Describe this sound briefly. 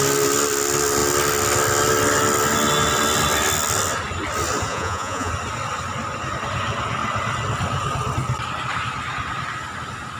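Street traffic.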